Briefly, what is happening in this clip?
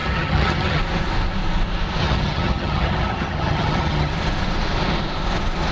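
Steady, deep rushing noise of jet aircraft at an airport apron, with no clear starts or stops.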